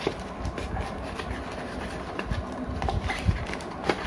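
Scattered light clicks and ticks of a small toy package being handled, over a low background rumble.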